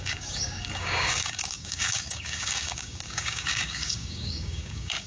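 Small plastic toy pieces clicking and knocking together as they are handled and gathered into a plastic basket, with rustling of grass and dry leaves. The clicks come irregularly, several a second at times.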